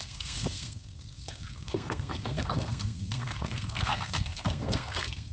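Wet mud and muddy water squelching and splashing as hands scoop into it and bare feet wade through it: a run of short, irregular wet splats.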